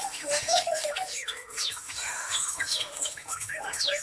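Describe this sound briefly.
Caged birds calling: a steady run of short chirps and calls from several birds, one after another.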